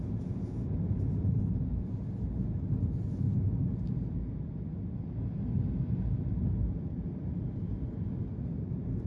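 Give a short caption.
Car interior while driving: steady low engine and road rumble.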